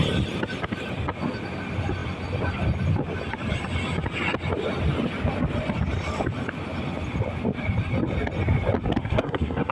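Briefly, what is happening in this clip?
Steady road noise of a car driving along at speed: a continuous low rumble of tyres and engine mixed with rushing wind.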